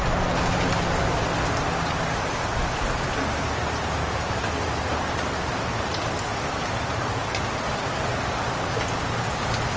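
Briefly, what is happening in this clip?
Light rain falling steadily: an even hiss with scattered drop ticks, over a faint low rumble.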